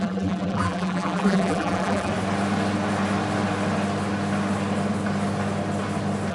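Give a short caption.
BEKO WMB 51441 front-loading washing machine running mid-cycle.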